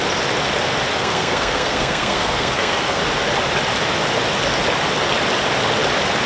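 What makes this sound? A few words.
running water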